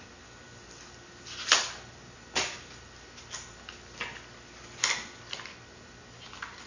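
A small box of dash cam filters being opened and handled by hand: a handful of sharp clicks and taps, the loudest about two seconds in.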